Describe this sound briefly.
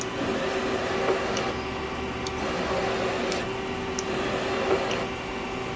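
Femco Durga 25E CNC lathe's tool turret indexing.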